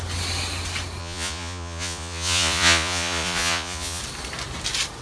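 Hand tools being picked up and moved about on top of a truck engine: scattered metal clicks and rattles, with a louder scraping rustle about two and a half seconds in. A low steady hum underneath weakens about halfway through.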